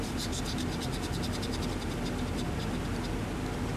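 Steel upholstery needle being pressed into the slightly undersized drilled hole of a poplar dowel handle, giving a rapid train of scratchy ticks, several a second, that fade out about three seconds in as the press fit goes home.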